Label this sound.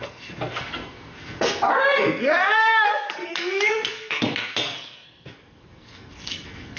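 voice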